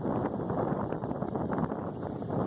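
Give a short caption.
Steady wind rush on the microphone of a moving motorcycle, with engine and road noise underneath.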